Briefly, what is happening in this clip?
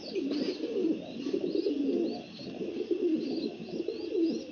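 Pigeons cooing continuously in overlapping, throaty calls, with repeated high chirps of small birds above them.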